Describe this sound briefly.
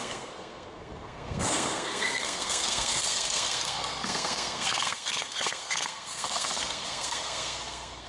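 Loud, noisy scuffing and rustling of a player moving with a head-mounted camera during an indoor airsoft game.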